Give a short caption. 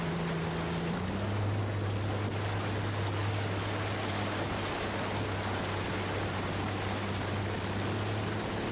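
A 90-horsepower outboard motor pushing a small open boat at speed, under a rush of wind and wake water.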